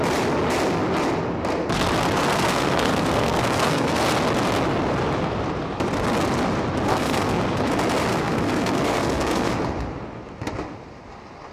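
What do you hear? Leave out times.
Explosive demolition charges going off in a rapid string of sharp cracks, merging into the rumble of reinforced concrete towers collapsing. The din holds loud.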